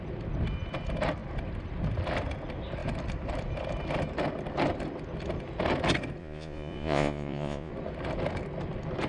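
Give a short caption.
Urban street ambience.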